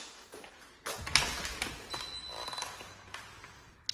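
A door's handle and latch clicking about a second in, then the door swinging open with a low rumble and a few lighter clicks.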